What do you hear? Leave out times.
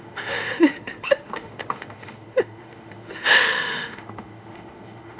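Plastic bags rustling and crinkling under a cat as it noses and paws at them.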